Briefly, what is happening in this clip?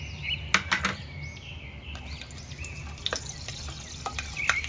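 Birds chirping in repeated quick bursts in the background, with a few sharp clicks against the pan.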